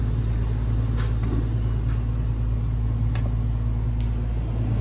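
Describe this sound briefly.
A steady low hum while an Epson SureColor P4900 inkjet printer prints a photo.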